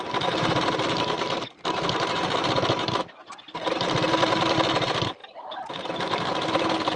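Black domestic straight-stitch sewing machine running, stitching through cotton fabric in four runs broken by short pauses as the fabric is repositioned.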